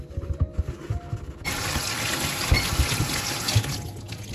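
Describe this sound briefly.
Glass electric kettle being washed and rinsed in a stainless steel sink: soapy water sloshing and splashing.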